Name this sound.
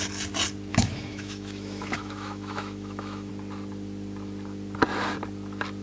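brush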